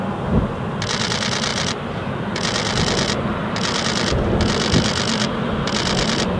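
General Electric CF34 turbofans of an Embraer E190 running at low power as it taxis, a steady low rumble. From about half a second in, a crackling hiss switches on and off roughly once a second.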